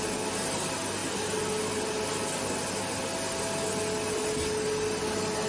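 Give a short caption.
Vaniman Pro Blast air abrasive unit blasting fine powder through a pen-style nozzle onto a shale ammonite: a steady hiss.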